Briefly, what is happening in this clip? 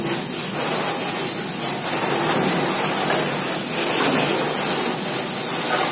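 Garden hose spray nozzle hissing steadily, its jet of water spattering on a road bicycle's frame and wheels.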